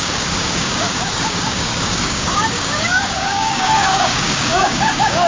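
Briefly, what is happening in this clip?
Waterfall and river rapids rushing steadily.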